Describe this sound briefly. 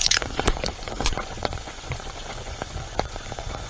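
Water sloshing and gurgling around a submerged camera, with a low rumble and a few sharp clicks.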